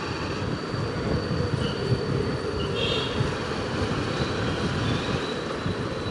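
Steady rumble of a moving vehicle: road and wind noise loud on the microphone, with a few brief faint high tones about three seconds in.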